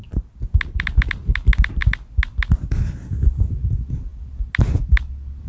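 Typing on a smartphone's on-screen keyboard: a quick run of light clicks, about five a second, for a few seconds, then two more taps near the end.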